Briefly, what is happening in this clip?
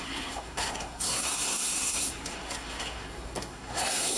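Diver submerged in a pit of liquid sewage.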